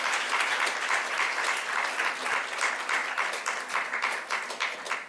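Audience applauding: dense clapping from many hands that thins out and stops near the end.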